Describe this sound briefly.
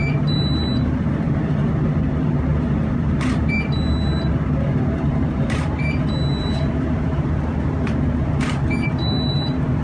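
A studio photo shoot.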